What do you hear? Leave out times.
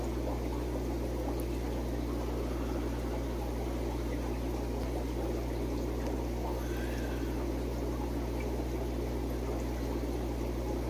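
Aquarium filter running: a steady low hum with trickling water.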